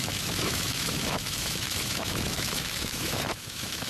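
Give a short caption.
Rattling and crackling as a white plastic container of dry bait is handled, shaken and opened, over a steady rustling hiss.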